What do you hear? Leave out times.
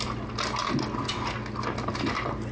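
Dogs eating from plastic slow-feeder bowls: food rattling and clicking against the bowls' maze ridges in a dense, irregular patter.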